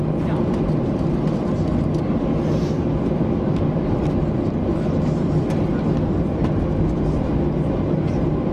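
Airbus A321 cabin noise during landing: a steady roar of engines and rushing air with a low rumble and a constant low hum underneath.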